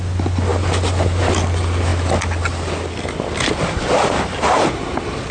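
Knife blade shaving curls off a piece of wood: a run of short scraping strokes, with one sharp click about halfway through.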